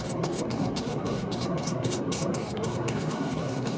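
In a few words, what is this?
paintbrush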